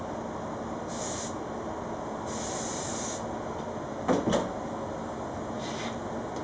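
Gravity-cup spray gun hissing in three short bursts as clear lacquer is sprayed onto a guitar body, over a steady background rush.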